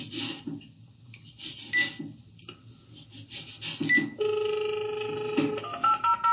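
A phone line's steady dial tone for about a second, then a rapid run of keypad touch tones (DTMF) as a number is dialled, roughly eight a second. Before it, faint handling sounds and two short high beeps.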